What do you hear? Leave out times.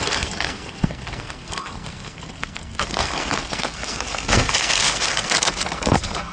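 Dry leaf litter and undergrowth rustling and crackling as a hand pushes through the plants, with a few sharp clicks.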